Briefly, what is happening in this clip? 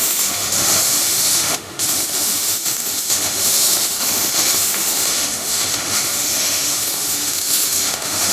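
Stick-welding arc from a Stanley Star-4000 mini DC inverter welder set at about 160 A, burning a 12-gauge electrode.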